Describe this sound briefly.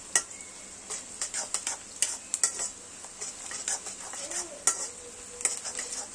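Sliced onions sizzling in hot oil in a heavy black kadai, stirred with a metal spatula that scrapes and clicks against the pan many times at an irregular pace. The onions are being fried until they turn red-brown.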